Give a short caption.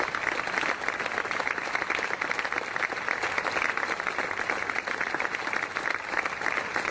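A crowd applauding: steady, dense clapping of many hands.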